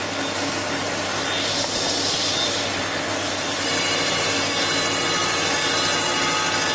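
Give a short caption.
AMC 1500H crankshaft grinder's wheel grinding a main journal of a 305 Chevrolet crankshaft under coolant, a steady grinding hiss of the finishing cut to final size.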